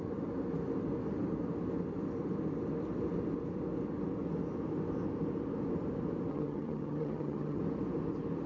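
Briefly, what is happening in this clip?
Steady cabin noise of an Airbus A320neo in flight, heard from inside the cabin at a window seat: an even rush of airflow and engine noise.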